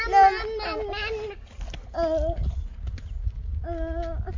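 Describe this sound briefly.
Voices of adults and small children talking and calling out in several separate bursts.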